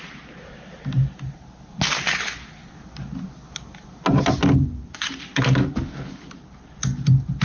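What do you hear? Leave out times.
Irregular sharp clicks and knocks, about a dozen.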